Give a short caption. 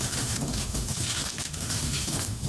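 Hands squeezing and crushing dry, crumbly gray molded chunks, a steady gritty crunching and crackling as the pieces break apart and powder pours out.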